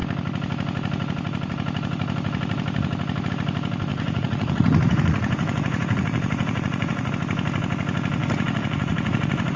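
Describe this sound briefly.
An engine running steadily in a low, even drone.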